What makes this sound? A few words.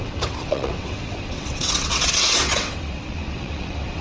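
velcro strap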